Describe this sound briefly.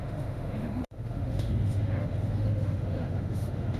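Inside a moving coach bus: a steady low rumble of engine and road noise.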